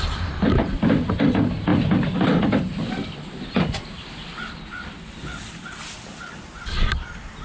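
A quick flurry of sharp knocks and clatters lasting a few seconds, then two single knocks, with faint short chirps repeating in between.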